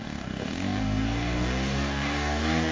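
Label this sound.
motorcycle engine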